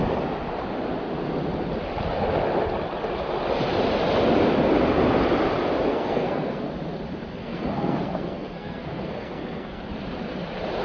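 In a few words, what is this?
ocean waves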